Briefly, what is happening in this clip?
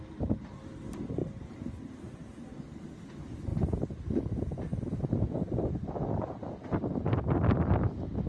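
Class 321 electric multiple unit pulling away, its wheels running on the rails.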